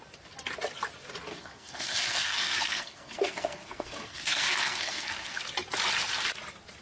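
Flower petals being washed by hand in a basin of water: water splashing and swishing in three bouts, about one and a half, four, and five and a half seconds in, with a few small knocks between.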